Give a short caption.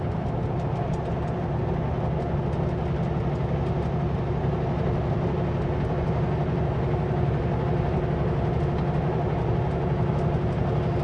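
Kenworth W900L semi truck driving at a steady cruise: a steady engine drone with road and tyre noise, unchanging throughout.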